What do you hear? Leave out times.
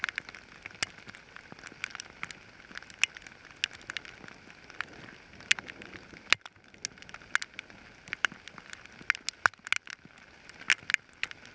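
Hail pelting down onto hail-covered ground: a dense, steady patter broken by many sharp, irregular clicks of stones striking close by.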